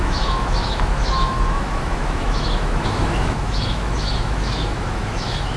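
Outdoor ambience: a small bird chirping, short high chirps in runs of two or three about half a second apart, over a steady low background rumble.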